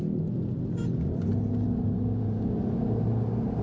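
Bass boat's outboard motor running steadily.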